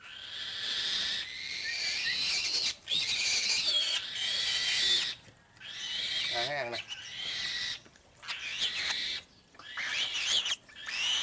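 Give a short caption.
A captive bird of prey, kept as a falconry bird, calling over and over as it comes to the gloved fist to be fed.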